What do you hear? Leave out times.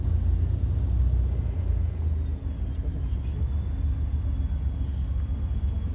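Steady low rumble of a pickup truck's engine and tyres heard from inside the cab while it drives slowly.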